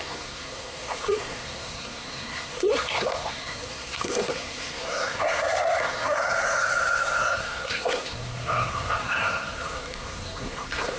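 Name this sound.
chicken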